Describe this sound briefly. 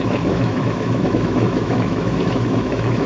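Polaris glass electric kettle heating water: a steady rushing, bubbling noise as the water comes up toward a full boil.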